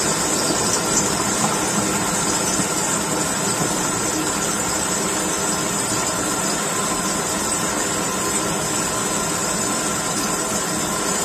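Tap water running steadily through a shower-head hose into the manual-fill opening of a tabletop dishwasher, a steady high hiss.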